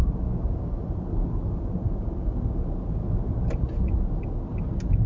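Steady low road rumble of a car driving at highway speed, about 70 km/h, heard inside the cabin. A few light ticks come in the second half.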